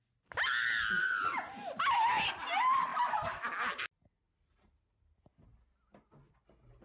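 A person screaming in fright at a scare prank: two long, loud, high shrieks lasting about three and a half seconds, cut off abruptly. Faint knocks and handling noises follow.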